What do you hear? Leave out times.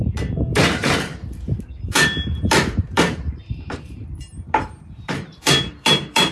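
Knife chopping on a plastic cutting board.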